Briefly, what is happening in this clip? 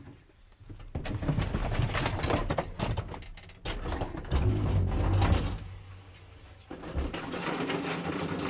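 Clattering, scraping and knocking of garden equipment and fuel cans being moved and loaded.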